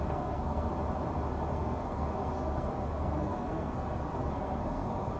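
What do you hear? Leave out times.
Steady rushing of air and engine hum on the flight deck of an Embraer 175 airliner in flight, with a low, even drone underneath.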